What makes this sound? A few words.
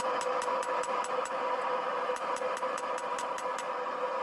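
forging hammer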